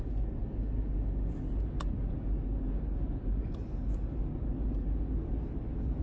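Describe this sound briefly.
Car driving along a road, heard from inside the cabin: a steady low rumble of tyres and engine.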